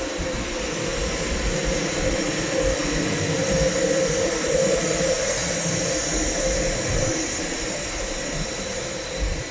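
Siemens Taurus class 182 electric locomotive and its coaches rolling slowly along the platform: a steady electric whine over a low rumble, loudest in the middle.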